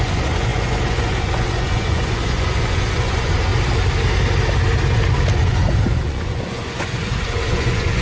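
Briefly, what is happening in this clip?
1993 Chevrolet Corvette's 5.7-litre LT1 V8 idling steadily, a low even rumble.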